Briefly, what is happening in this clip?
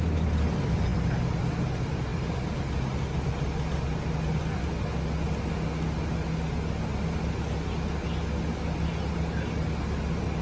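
Inside a BCI Citirider city bus.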